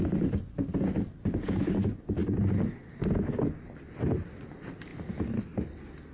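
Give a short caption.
Footsteps in snow on a snow-covered wooden deck.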